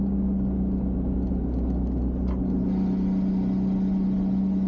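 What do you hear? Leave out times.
Mitsubishi Fuso Canter 4x4 truck driving at a steady road speed: an even engine and road drone with a steady low hum.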